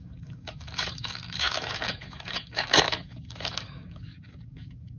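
Foil booster-pack wrapper being torn open: crinkly ripping from about a second in until nearly four seconds, with a sharp click about three seconds in.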